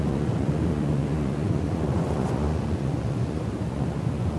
On the sand, St Ninian's Isle, Shetland, UK - The wind blowing over a beer bottle buried in the sand
After a lovely walk around the headland trying to photograph and record sheep, myself, Kait and Lisa had a picnic. One feature of this picnic was some tasty Shetland ale, and carrying the empty glass beer bottle back across the island, I was delighted by the sound of the wind playing over the top of it, and the flute-like tones that emanated. When we got down to the beach, I searched for a spot in the sand where the bottle might catch the wind in a similar way, and - once I found such a spot - buried it there. I popped my EDIROL R-09 with furry Rycote cover down in the sand beside it, and left everything there to sing while I went to record the sand and the water by the shoreline. When I listened back to the recording, I discovered that a small fly had taken an interest in the set up, and so what you can hear in this recording are the waves bearing down on the beach, the wind blowing across the emptied beer bottle, and the tiny insect buzzing around near the microphones.